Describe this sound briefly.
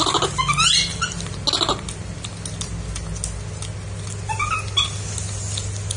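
Baby monkeys eating, with scattered faint clicks of food handling over a steady low hum.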